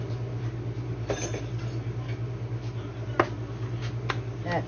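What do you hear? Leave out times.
Metal utensils clinking and knocking against a stainless steel saucepan and dishes in scattered sharp strikes, over a steady low hum.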